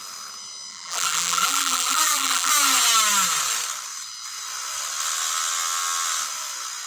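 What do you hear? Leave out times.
Small electric motor in a homemade PVC-pipe RC submarine motor housing, spinning the propeller.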